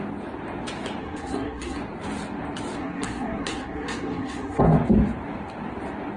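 A deck of tarot cards being shuffled by hand: a steady run of soft, crisp card flicks, with two dull thumps in quick succession about four and a half seconds in.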